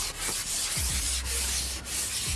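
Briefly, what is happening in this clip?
Pole noise.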